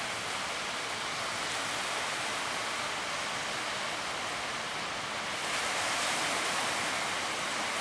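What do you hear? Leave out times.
Steady rush of surf.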